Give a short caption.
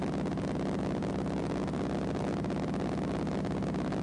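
High-wing bush plane's engine and propeller droning steadily in flight, heard from inside the cabin.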